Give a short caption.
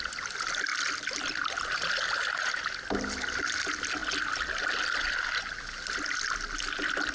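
Water trickling and splashing as a double-bladed paddle strokes through calm lake water and drips off the blades, with a couple of short knocks about a third and half way through.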